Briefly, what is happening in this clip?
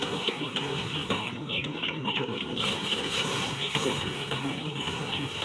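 Pedal-driven drum paddy thresher running: the spinning drum rattles and whirs continuously as rice bundles are held against it, with grain and straw spattering off the drum and its cover.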